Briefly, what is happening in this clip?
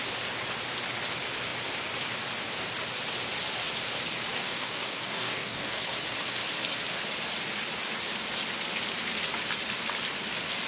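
Steady rain falling on pavement and a wet street.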